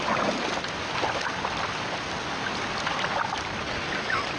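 Water lapping and splashing steadily in a shallow river, with a few faint short high calls scattered through it.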